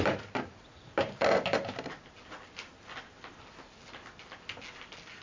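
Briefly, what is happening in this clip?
Kittens pawing and clambering at a plastic bowl on a wooden floor: scattered clicks, knocks and scrapes of paws and claws on the plastic and the boards.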